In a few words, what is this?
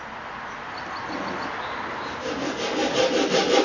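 hand saw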